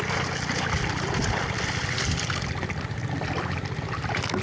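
Water trickling and splashing as a wet cast net is hauled in through shallow water, over a steady low hum. A sharp click comes just after the start, and a louder one near the end.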